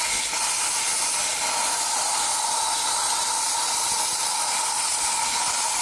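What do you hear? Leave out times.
iYeah CUT55 pilot-arc plasma cutter cutting at 45 amps with a hand-held torch: a loud, steady hiss.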